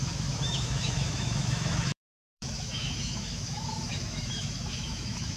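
Outdoor ambience: a steady low hum and hiss with short, high bird chirps now and then. The sound cuts out completely for about half a second near the middle.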